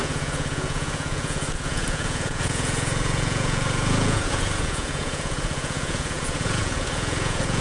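KTM RC 200 motorcycle's single-cylinder engine running as the bike is ridden, its note swelling briefly about halfway through and again near the end.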